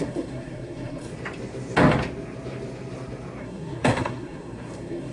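Two sharp knocks about two seconds apart, each with a short ring after it, over a low steady background hum.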